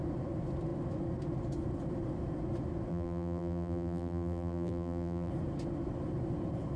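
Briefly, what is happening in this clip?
Steady cabin noise of an airliner in flight, heard from a passenger seat: an unbroken, even rush of engine and airflow noise, weighted low, with a faint steady hum.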